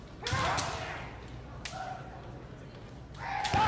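Kendo fencers' shouted kiai cries with bamboo shinai strikes and stamping feet on a wooden floor, echoing in a large hall: a shout with a thud about half a second in, a sharp crack near 2 s, and another shout and strike near the end.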